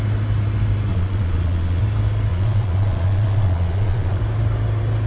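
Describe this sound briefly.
Polaris Ranger XP 900 side-by-side's twin-cylinder engine running at a steady pace while driving, heard from inside its enclosed cab as an even low drone.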